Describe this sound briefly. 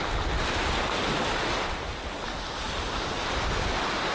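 Ocean waves breaking and washing up on a sandy beach.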